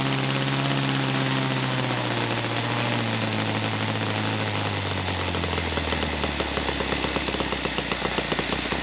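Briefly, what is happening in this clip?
OS FT-120 Gemini four-stroke flat-twin model aircraft engine turning a propeller on a test bench.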